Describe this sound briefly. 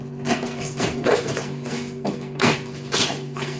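Cardboard and plastic packaging rustling and crinkling in irregular bursts as it is pulled away from a boxed cast-iron welding table top.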